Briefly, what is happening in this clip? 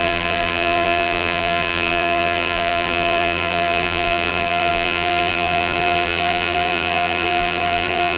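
A model aircraft's motor and propeller heard from the onboard camera: a steady high whine, holding one pitch with a slight, regular pulsing, over the rush of air past the airframe.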